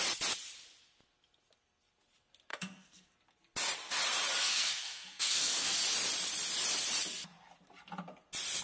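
Compressed-air blow gun blowing out a radiator's fins in bursts of hiss. There is a short burst at the start, then a long one of about three and a half seconds with a brief break in the middle, and another burst near the end.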